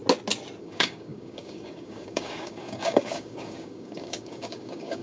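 Plastic yogurt tub and its snap-on lid being handled and opened: a scattered series of sharp plastic clicks and knocks, with softer rustling between them as a hand works in the tub.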